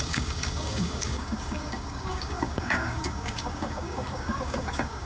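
Metal hand masher knocking and scraping in a glass bowl as soft roasted eggplant is mashed, with scattered clinks. The sharpest clinks come at the start and about three seconds in.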